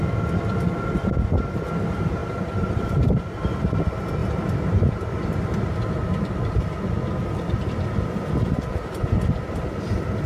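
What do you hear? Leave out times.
Steady engine and road noise of a moving vehicle, heard from on board, with a steady whine over the low rumble.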